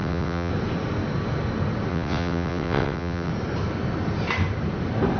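Steady rushing noise of a gas stove burner under a pan of simmering broth, with a few short clinks of utensils against the dishes.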